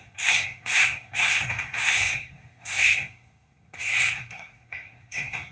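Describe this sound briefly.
Hand ratchet wrench tightening a light-bar mounting bolt.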